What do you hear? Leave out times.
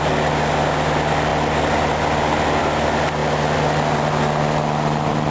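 1950s Lasko box fan running on a replacement GE 1/6 hp motor: a steady motor hum under the rush of air from the blades.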